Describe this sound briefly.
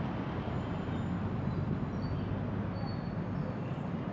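Steady noise of busy road traffic: car engines and tyres passing on a city street.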